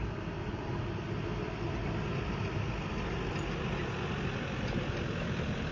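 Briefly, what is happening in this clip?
Off-road 4x4 vehicle being driven: steady engine and tyre noise with a heavy low rumble.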